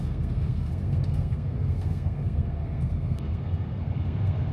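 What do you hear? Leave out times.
Running noise inside an Avanti West Coast Class 390 Pendolino electric train at speed: a steady low rumble.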